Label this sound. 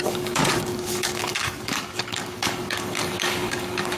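hockey stick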